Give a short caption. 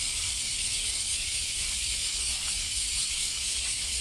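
A loud, steady high-pitched hiss, unchanging throughout.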